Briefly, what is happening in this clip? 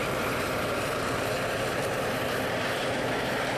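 A CSX freight train passing close by.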